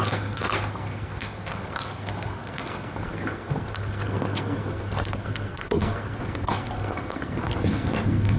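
A border collie chewing a homemade dried duck-neck treat: irregular crunching and cracking of the neck bones, with a few louder cracks.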